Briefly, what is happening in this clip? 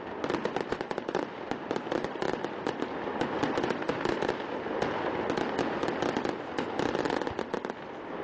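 Fireworks display: a dense, continuous barrage of shell bursts and crackling.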